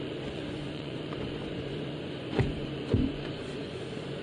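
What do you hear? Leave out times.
A snow shovel scraping and knocking against a ribbed metal roof while snow is chopped loose and pushed off: scattered sharp knocks.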